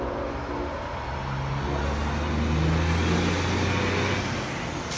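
A train's multi-chime air horn chord, which ends about half a second in. Then a deep engine drone swells and fades, and a sudden hiss starts near the end.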